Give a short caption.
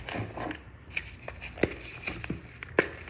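Hands crushing a dried block of reformed gym chalk, breaking it into pieces and loose powder: irregular crunches and sharp cracks over a soft, steady crumbling of powder.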